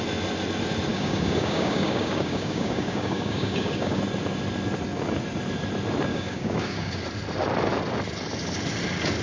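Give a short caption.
Motorcycle engine running while riding along a road, its note rising and falling as the speed changes, with other traffic passing.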